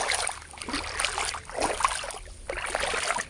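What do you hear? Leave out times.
Lake water sloshing and splashing in irregular swells, with many small sharp splashes.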